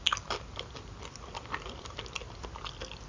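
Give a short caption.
Close-miked chewing of a mouthful of sushi roll: faint, irregular mouth clicks and smacks.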